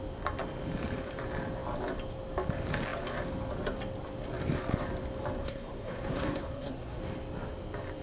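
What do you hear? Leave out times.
Light metallic clicks and scraping of a spanner and the threaded bottom bracket cup as it is unscrewed from a steel bicycle frame's bottom bracket shell, with rustling of a shop rag. A faint steady hum runs underneath.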